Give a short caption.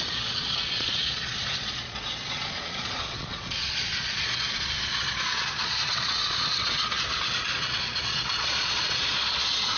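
Battery-powered Plarail S-46 Doraemon toy train running on plastic track.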